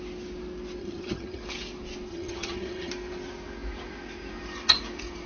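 Handling of a small foam egg incubator: a few light taps and clicks over a faint steady hum, then two sharp clicks near the end, less than a second apart.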